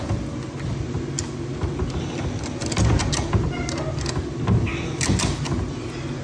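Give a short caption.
Several knocks and bangs as a monkey tugs at a kitchen cabinet door and clambers on the countertop.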